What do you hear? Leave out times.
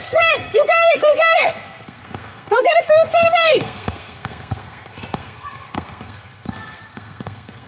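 Several basketballs being dribbled on a hardwood gym floor: a scatter of irregular bounces from more than one ball.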